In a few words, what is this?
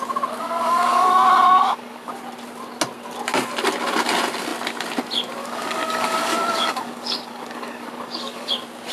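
chicken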